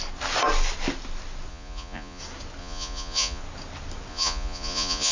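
Knife paring a chamfer on the end of a wooden axe handle and its oak wedge where they stick out of the axe eye: short, sharp cutting clicks and scrapes, about six of them spaced irregularly, the loudest about half a second in.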